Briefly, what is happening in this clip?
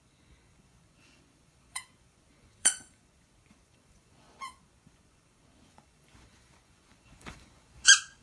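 Plush dog toy's squeaker giving four short, sharp squeaks as the dog bites down on it.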